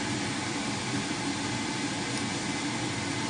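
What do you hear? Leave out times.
Steady mechanical hum of a running motor or fan, holding several fixed pitches.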